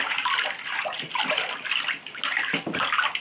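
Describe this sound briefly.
Water sloshing and swirling in a plastic tub as a stick stirs a hide-tanning solution.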